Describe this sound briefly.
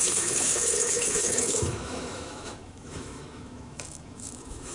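Short scraping strokes of a 1930s Gillette "New" long-comb double-edge safety razor cutting stubble through shaving cream.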